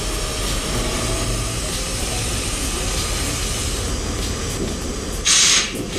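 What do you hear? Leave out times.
Semi truck's diesel engine running with a steady low rumble as the trailer is moved over its locked tandem axle.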